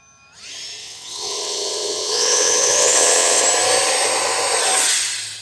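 50mm electric ducted fan of a BAE Hawk model jet on a 4S battery spooling up to full throttle with a high-pitched whine whose pitch steps up twice, then fading quickly near the end as the jet is launched and flies off.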